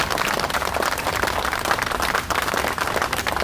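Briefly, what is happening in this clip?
Crowd applauding: many people clapping together.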